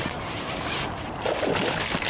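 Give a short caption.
A hooked bass splashing and thrashing at the water's surface as it is reeled in close to the bank. The splashes come irregularly.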